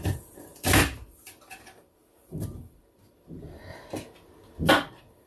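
Push-down vegetable chopper pressed through cucumber. There are two sharp clacks about four seconds apart, the first the louder, with softer knocks and handling between them.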